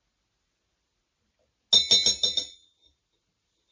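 A metal spoon clinking rapidly against a stainless steel cocktail shaker, a quick run of about five clinks with a short ring, about two seconds in.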